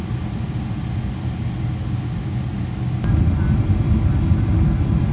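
Airliner cabin noise on approach: a steady low engine and airflow rumble with a low hum. It grows louder and rougher about three seconds in, then cuts off abruptly near the end.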